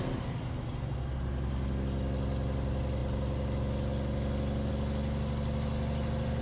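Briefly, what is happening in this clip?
Semi truck's diesel engine running under way, heard from inside the cab.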